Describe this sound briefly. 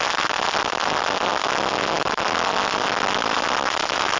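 Dirt bike engine running at speed along a dirt track, mixed with wind rush on the microphone: a steady, loud, rough noise with no clear pitch and no pauses.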